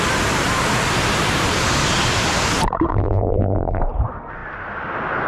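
Steady rushing of a waterfall pouring into a swimming pool. About halfway through, the sound cuts off abruptly to a muffled low rumble with a couple of knocks.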